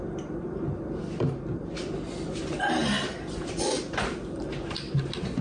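A sharp knock about a second in, then a few brief vocal noises, over a steady low hum.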